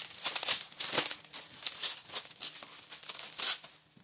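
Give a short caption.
Plastic cling film and a foil tray crinkling and crackling in irregular bursts as hands stretch the film and press it down around the tray.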